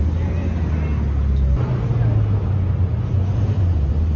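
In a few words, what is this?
bus engine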